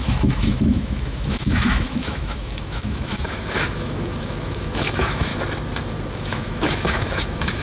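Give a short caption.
Hands kneading soft bread dough on a wooden cutting board: the sticky dough tears, crackles and squishes as it is folded and pressed, with irregular soft taps against the board.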